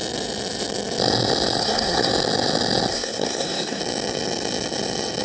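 MIG welding arc running steadily while a fillet weld is laid by hand along a flat bar tacked to a steel I-beam, with 0.035 in Böhler solid wire at 25.6 volts. The sound changes abruptly about a second in and again about three seconds in.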